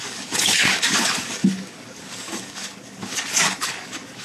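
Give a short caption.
Thin plastic bag rustling and crinkling in several short bursts as it is worked off a guitar.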